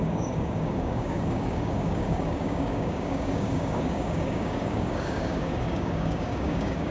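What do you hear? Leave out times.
Passenger train hauled by two electric locomotives passing close by.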